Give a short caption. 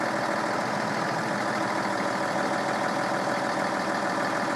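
Crane truck's engine running steadily, driving the Fassi loader crane's hydraulics as it lifts a load.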